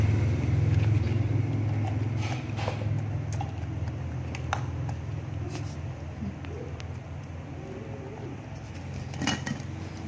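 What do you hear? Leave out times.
Scattered clinks and knocks of a ceramic bowl and plastic bottle parts being handled.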